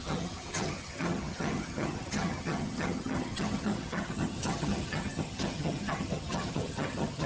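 GWR 4575 class prairie tank engine No. 5526 pulling away slowly under steam: sharp exhaust chuffs at about two to three a second, quickening slightly as it gathers speed, over a steady steam hiss.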